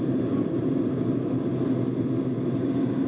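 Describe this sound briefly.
Steady cabin noise inside a Boeing 767-200 airliner on its approach to landing: an even, low rumble of engines and airflow heard from a window seat over the wing.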